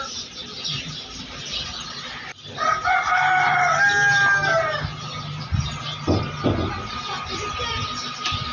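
A rooster crowing once, about three seconds in, for about two seconds.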